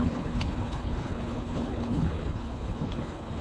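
Wind buffeting the microphone and a steady low rumble of road noise while riding a mountain bike along a paved road.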